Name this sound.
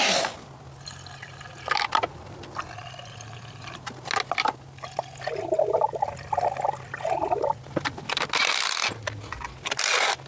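electric motor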